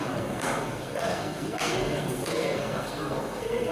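Four sharp knocks, roughly every half second to second, over indistinct voices echoing in a large hall.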